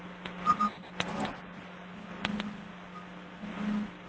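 Steady low electrical hum on the audio line, with scattered faint clicks and a few brief soft noises.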